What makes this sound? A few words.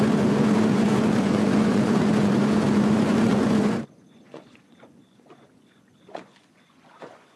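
outboard motor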